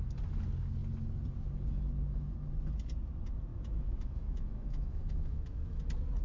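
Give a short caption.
Car interior noise from a slowly driven car: a steady, heavy low rumble of engine and road, with faint voices talking at times.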